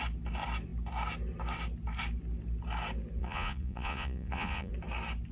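Quick short strokes of a small paintbrush scratching across stretched canvas, about three a second, with a brief pause just after one and a half seconds in.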